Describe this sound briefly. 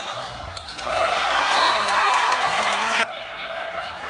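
Volleyball being struck during rallies in an indoor arena: sharp slaps of serves, passes and spikes, with players calling out and crowd voices throughout.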